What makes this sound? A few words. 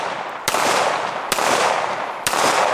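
pistol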